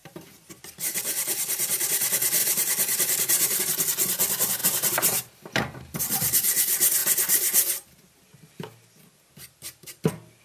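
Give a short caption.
Stiff hand brush scrubbing rust off an old steel knife blade on a wooden bench, in two bouts of quick back-and-forth strokes separated by a short pause. A few light knocks follow as the blade is handled on the bench.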